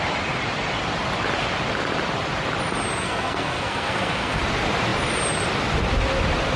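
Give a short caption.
Steady outdoor wind noise.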